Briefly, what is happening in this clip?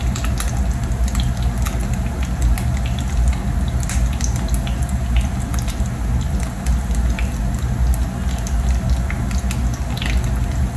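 Ground-beef and egg patties frying in shallow oil.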